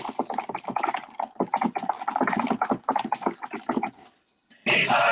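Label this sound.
voice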